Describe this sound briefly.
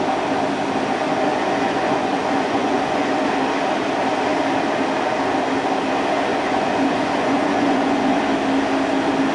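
Odakyu 30000 series EXE Romancecar express train running, heard from the vestibule deck: steady rail and running noise with the hum of its traction equipment, and the onboard shop's refrigerator running.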